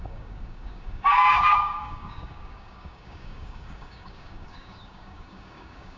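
Steam whistle of a Baldwin 4-6-0 tank locomotive, one short blast a little over half a second long, a chord of several tones, sounded as the engine slows for a foot crossing. A low steady rumble from the locomotive runs beneath it.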